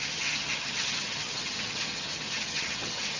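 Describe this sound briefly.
Steady, even rushing hiss like running water.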